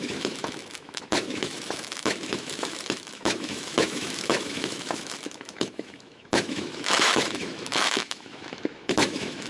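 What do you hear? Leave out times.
A 36-shot consumer firework cake firing.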